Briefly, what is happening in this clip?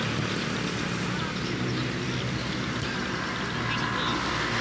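Live sound of an outdoor football match: voices calling and shouting on and around the pitch over a steady background noise.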